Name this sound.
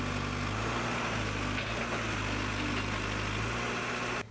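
backhoe engine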